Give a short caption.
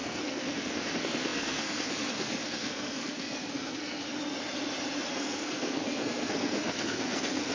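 BNSF double-stack container freight train passing close by at speed.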